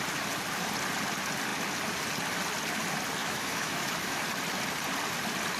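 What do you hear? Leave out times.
Small mountain creek rushing and splashing steadily down a rocky cascade.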